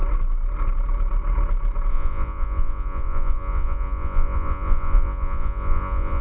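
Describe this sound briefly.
Kawasaki ZX-14R's 1441 cc inline-four engine running steadily at idle, heard close up from the bike itself.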